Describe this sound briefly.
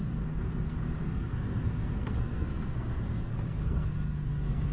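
HGV diesel engine running at low speed as the lorry creeps forward, heard from inside the cab as a steady low rumble.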